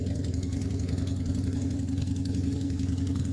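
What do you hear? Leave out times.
Harley-Davidson V-Rod's liquid-cooled V-twin idling steadily at an even, low pitch.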